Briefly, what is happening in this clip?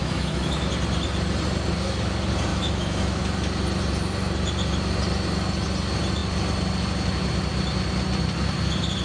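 Large stationary multi-cylinder engine running steadily: a low, even drone with rapid, regular firing pulses.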